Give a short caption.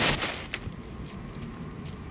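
Plastic sheeting being dragged and crinkled off a hole and dead tree branches being handled, with scattered knocks and snaps of wood.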